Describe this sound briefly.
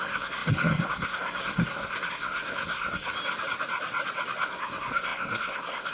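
A spaniel panting rapidly and steadily.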